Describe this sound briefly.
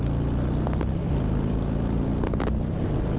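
2020 Harley-Davidson Street Bob's Milwaukee-Eight 107 V-twin running through short shot exhausts under hard acceleration from 30 toward 70 mph, with wind noise on the microphone.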